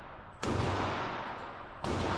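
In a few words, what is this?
pistol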